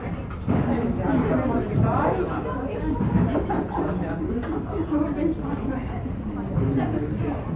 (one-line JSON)
{"title": "Déjeuner Anglais, Snape, 6-4-22", "date": "2022-04-06 12:34:00", "description": "Typically polite english clientelle at lunch overlooking the River Alde and its reed beds. The mics are on the floor. Most of the people are on the left and the kitchen door is on the right.\nMixPre 6 II with 2 Sennheiser MKH 8020s", "latitude": "52.16", "longitude": "1.50", "altitude": "3", "timezone": "Europe/London"}